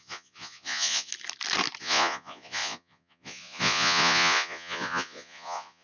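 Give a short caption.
Foil trading-card pack wrapper being torn open and crinkled in the hands, in a run of sharp crackles.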